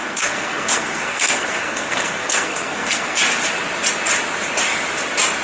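Footsteps of hard-soled shoes clicking on a concrete floor, roughly two sharp steps a second and somewhat uneven, over a steady background hiss.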